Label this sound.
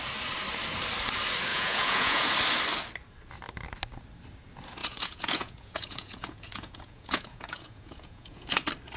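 toy train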